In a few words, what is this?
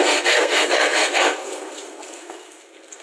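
handsaw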